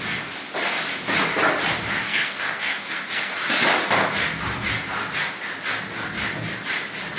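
Rubber curry brushes scrubbing a weimaraner's short coat in quick repeated strokes, about two to three a second, with one stronger stroke about four seconds in. This is a dry brush-out to loosen shed hair before the bath.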